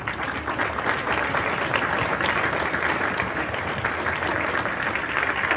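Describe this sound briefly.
Applause: a crowd clapping steadily.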